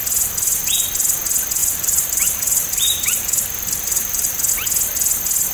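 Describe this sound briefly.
Nature ambience of insects and birds: a rapid, regular high-pitched insect chirring.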